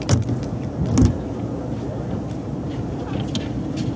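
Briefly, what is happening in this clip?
Scattered hand-clapping from a small audience.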